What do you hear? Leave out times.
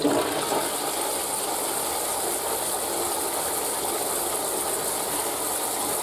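Western-style toilet flushing.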